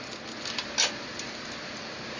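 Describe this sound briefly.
Hand work on a small single-cylinder engine's carburetor and intake: scattered light clicks and clinks of metal and rubber parts being handled and fitted.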